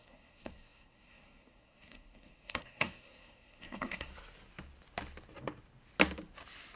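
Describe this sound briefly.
Paper being handled and rustled.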